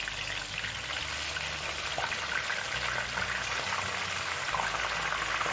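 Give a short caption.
Pieces of hake and a whole onion sizzling as they fry in hot vegetable oil in a pan.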